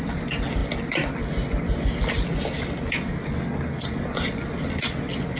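Raw powdered starch being chewed, with about ten scattered sharp crackles over a low steady background.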